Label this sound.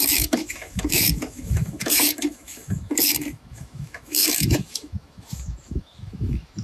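ratchet wrench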